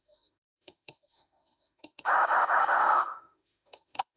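Several short, sharp computer-mouse clicks as the slides are advanced, with a loud breathy rush of noise lasting about a second midway.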